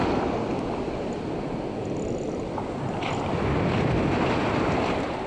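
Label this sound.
surf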